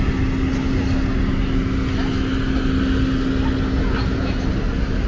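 Steady low rumble of street traffic with a constant droning hum from an engine or machine, easing slightly after about four seconds.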